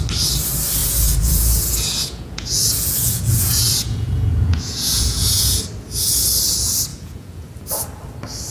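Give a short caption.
Chalk scraping on a chalkboard as long curved lines are drawn.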